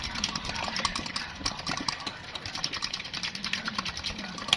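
Minced pork being mixed and worked by hand in a glass bowl while seasoning is sprinkled in: a rapid, irregular run of small sticky clicks.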